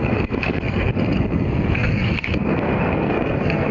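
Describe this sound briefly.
Wind buffeting the microphone over choppy water, with water sloshing against an inflatable boat.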